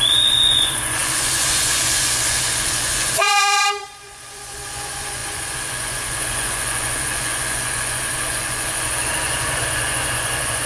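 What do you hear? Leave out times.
A diesel-hydraulic locomotive rolls in on the next track beside a standing diesel railcar.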